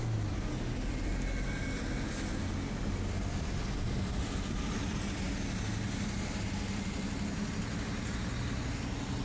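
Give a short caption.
Street traffic: cars running and driving past at low speed, a steady low rumble of engines and tyres.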